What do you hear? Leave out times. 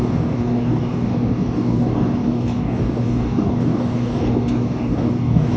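Seoul Subway Line 1 express electric train running at steady speed: a continuous rumble of wheels on track with a constant low hum.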